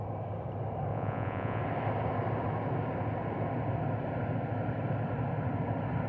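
ST48 diesel locomotive hauling a freight train, its engine running with a steady low drone that grows louder as it approaches.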